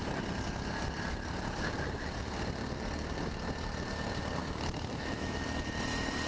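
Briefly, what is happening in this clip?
Go-kart engine running hard, heard from on board the kart.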